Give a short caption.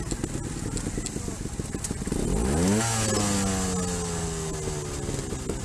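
Trials motorcycle engine running with a fast, rough firing beat.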